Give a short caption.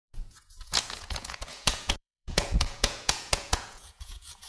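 Handmade paper blind bag with a glossy, tape-covered finish being handled and opened.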